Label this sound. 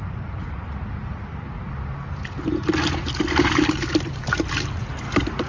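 fish splash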